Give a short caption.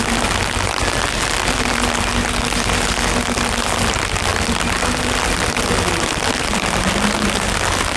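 Steady rain pattering on hard surfaces, a dense hiss full of fine drop ticks. A faint low hum comes and goes underneath.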